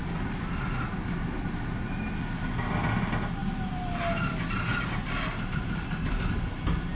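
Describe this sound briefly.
Interior running noise of a JR Central 313 series electric train in motion: a steady rumble of the wheels on the rail, with a few faint whines over it.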